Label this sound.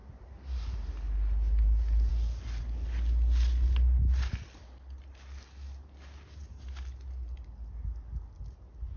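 wind noise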